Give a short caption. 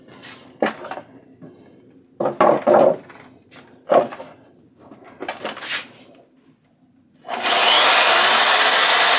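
Handheld corded electric drill boring into a wooden board, running in four long surges whose whine starts high and slides down as the bit bites into the wood.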